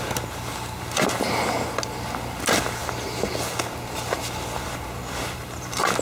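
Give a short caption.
Knife blade cutting and knocking twig stubs off a wooden hiking staff.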